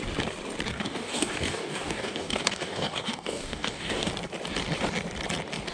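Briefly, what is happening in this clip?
Footsteps and rustling as a person walks quickly through dry tall grass and brush, stalks and twigs crackling against legs and clothing, steady throughout.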